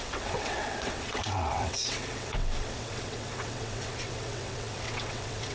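Handling noise as a tube manual is pulled out and opened on the workbench: a few clicks, a sharp knock about a second in, a brief paper rustle and a low thump, over a steady low hum and faint regular ticking.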